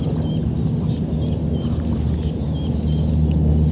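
A small engine running steadily nearby, a low drone that grows louder near the end. Faint short high chirps repeat over it.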